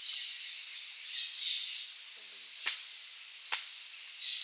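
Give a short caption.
Rainforest insect chorus: a steady high-pitched insect drone, with scattered short chirps and a few faint clicks.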